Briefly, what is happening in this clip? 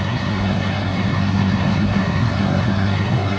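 CFR class 060-EA (LE 5100 kW) electric locomotive approaching with a freight train: a steady low hum that grows louder as it nears.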